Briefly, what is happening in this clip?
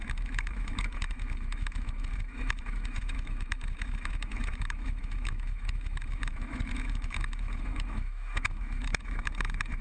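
Mountain bike descending a rocky dirt trail, heard through a handlebar-mounted GoPro: constant wind rumble on the microphone, with a steady clatter of small knocks and rattles as the tyres and bike run over stones.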